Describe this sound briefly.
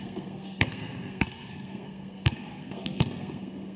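Basketball bouncing on a hardwood gym floor.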